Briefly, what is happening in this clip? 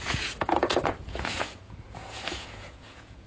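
Paperboard box being handled and opened by hand.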